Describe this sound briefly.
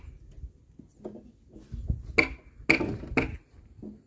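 A blade chopping into wood: about eight sharp strikes, spaced unevenly.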